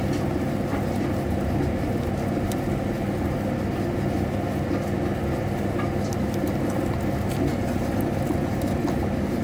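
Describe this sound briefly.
A steady low hum, with faint scattered clicks and rustles from multimammate mice nibbling noodles and shifting about in dry wood-chip bedding.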